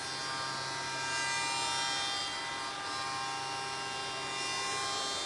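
5-axis CNC machining centre spindle routing solid wood: a high, many-toned cutting whine over a rushing noise. It comes in at once, swells twice and fades out near the end.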